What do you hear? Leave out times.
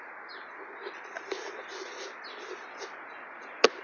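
Cane Corso–pit bull mix dog gnawing a wooden stick: scattered small clicks and cracks of teeth on wood.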